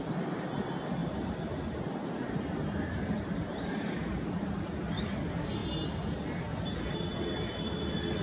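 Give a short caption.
Steady outdoor background noise: a low, even rumble like distant traffic under a constant high whine.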